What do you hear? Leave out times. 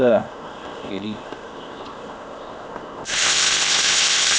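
Venison sizzling in a cast iron pan on a camp stove.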